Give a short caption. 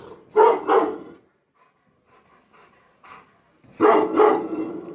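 Rottweiler barking at something outside a window, guarding the house: loud, deep barks in clusters, some drawn out with a growl, with brief pauses between the volleys.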